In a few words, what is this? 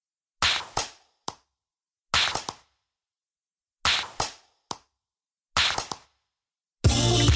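sound effect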